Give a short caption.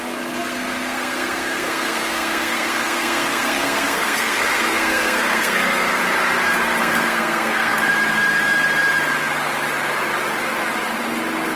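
Stock car's V8 engine running at speed on an oval, heard from inside the cabin, its pitch rising and falling slowly as the car goes around the track.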